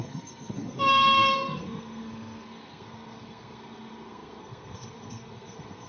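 Horn of a 060-EA (LE 5100 kW) electric locomotive giving one blast of about a second, a little way in, over the rumble of the train, which then fades to a low steady hum.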